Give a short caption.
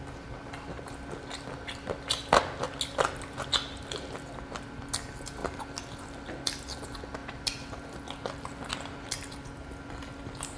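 A person eating chicken curry and rice by hand.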